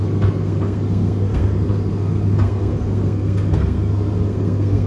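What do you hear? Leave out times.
Indesit IDC8T3 8 kg condenser tumble dryer in its cooldown phase, drum turning and fan running with the heater off: a steady low hum and rumble, with scattered light clicks.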